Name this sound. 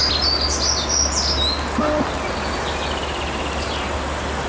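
bird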